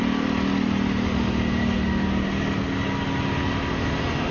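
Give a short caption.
Jet airliner engine noise.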